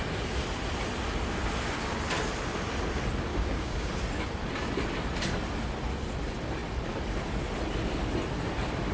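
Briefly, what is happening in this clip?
Freight train of refrigerated boxcars and covered hoppers rolling steadily across a railroad bridge: a continuous rumble of wheels on rail, with occasional sharp clacks of wheels over rail joints.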